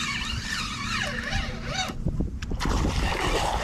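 A spinning reel being cranked fast to reel in a hooked fish, its gears whining in a pitch that rises and falls with each turn of the handle. The whine stops about two seconds in and is followed by knocks and rubbing close to the microphone.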